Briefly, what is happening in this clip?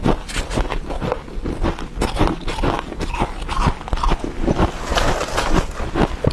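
Dry freezer frost crunching and squeaking in a dense, irregular run of crisp crackles.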